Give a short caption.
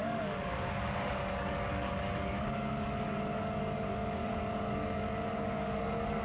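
FPV quadcopter's electric motors and propellers whining steadily, recorded by the camera on board, the pitch wavering briefly a few times with throttle changes. There is a hiss of air rushing past.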